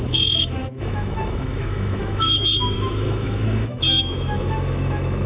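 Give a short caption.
BMW motorcycle's engine running steadily while its horn is tooted at cattle.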